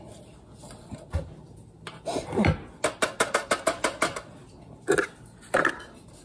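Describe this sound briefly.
Light rubbing, scraping and clicking of hands and utensils working over a baking pan while cheese is added.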